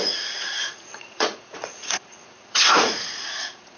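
Air rushing through the narrow plastic tube of a balloon-powered boat's green balloon, in two hissing bursts of about a second each, about three seconds apart, each with a faint whistling tone; a couple of small knocks come between them.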